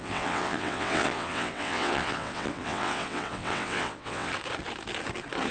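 Inflated latex modelling balloons rubbing against each other and against the hands as they are twisted and swapped into place, a continuous crinkly rubbing.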